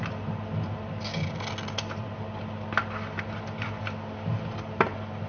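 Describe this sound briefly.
Fresh banana leaf rustling and scraping as it is handled and cut into small squares, with scattered light clicks as pieces are laid on a plate. A steady low hum runs underneath.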